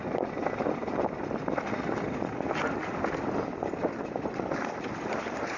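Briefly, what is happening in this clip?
Enduro dirt bike's engine running as it rides a rough forest trail, heard muffled from the rider's helmet camera. A few sharp knocks and rattles from the bike hitting bumps come through.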